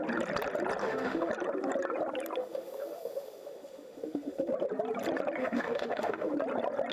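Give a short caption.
A scuba diver's regulator breathing.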